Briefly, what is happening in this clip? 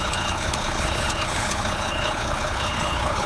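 Renault T460 truck's diesel engine running as it reverses.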